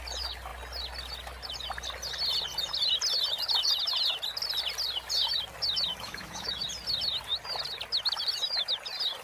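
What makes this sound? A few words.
white-eye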